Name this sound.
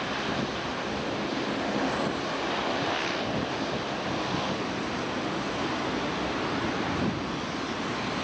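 jet engine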